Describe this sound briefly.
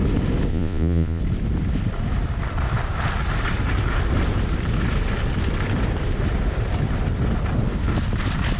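Wind buffeting the microphone of a moving skier, over the hiss and scrape of skis running on packed, tracked snow.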